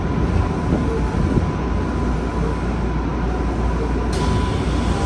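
Tokyu 5050 series commuter train running, heard inside the car: a steady rumble of wheels on rails with a faint steady high tone over it. About four seconds in, the hiss grows brighter.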